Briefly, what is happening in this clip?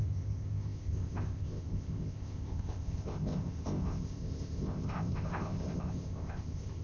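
Passenger train running along the track, heard from inside the carriage: a steady low rumble of wheels on rail, with scattered clicks as the wheels pass over rail joints.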